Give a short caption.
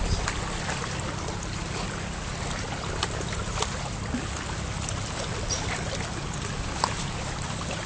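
Shallow seawater lapping and trickling among shoreline rocks.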